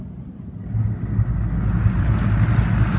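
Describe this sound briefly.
Mark VII ChoiceWash XT soft-touch car wash heard from inside the car: water spraying on the windshield over a steady low hum.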